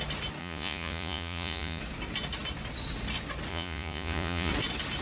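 Toy road roller towing a miniature thresher model: a steady low motor hum with scattered clicks and rattles, then two short horn toots near the end.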